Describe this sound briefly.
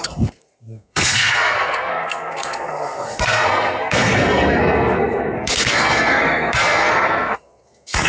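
Small-arms gunfire.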